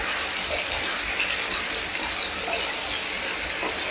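Marinated boneless chicken pieces sizzling steadily in hot oil in a frying pan over a high flame, with a few faint knocks and scrapes of a spatula turning them.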